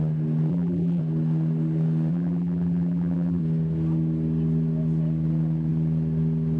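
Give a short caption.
Cabin sound of a Dash 8-Q100 heard right beside its turboprop engine and propeller on the landing: a loud, steady propeller drone with a strong low hum.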